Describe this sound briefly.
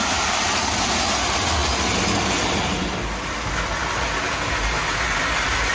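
Marx 1829 plastic toy steam locomotive running with its tender and passenger cars: a steady electric-motor whir and wheel rumble on the track.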